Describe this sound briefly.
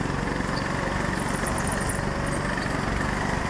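Go-kart engine running hard on a lap, its pitch rising and falling with the throttle.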